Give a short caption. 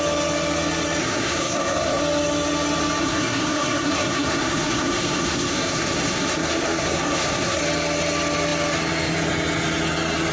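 Holztek four-head CNC nesting router milling a door-panel groove into melamine-faced particleboard, its spindle and dust extraction running: a steady machine drone with a held whine.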